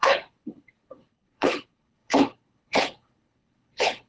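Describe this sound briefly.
Chef's knife chopping kale on a wooden cutting board.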